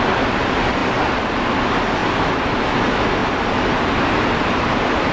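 Steady, even background noise of a factory floor, with no distinct knocks or voices standing out.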